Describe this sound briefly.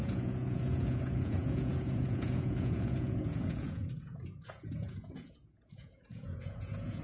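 Car engine running as it drives slowly over a rough dirt track, heard from inside the cabin, with frequent knocks and rattles from the bumpy ground.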